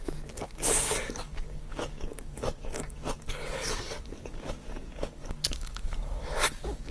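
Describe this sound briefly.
A person biting into and chewing a hot dog in a bun topped with chili sauce: a continuous run of small wet mouth sounds.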